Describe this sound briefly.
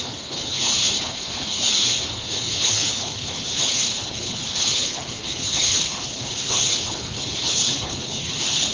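Steam locomotive working slowly.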